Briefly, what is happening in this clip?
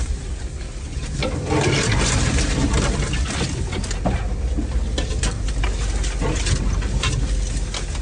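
An off-road vehicle's engine running steadily at low trail speed, with branches and brush scraping and snapping against the body several times.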